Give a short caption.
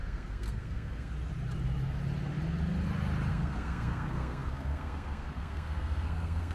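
City road traffic on wet roads: cars passing and pulling away, with tyres hissing on the wet surface.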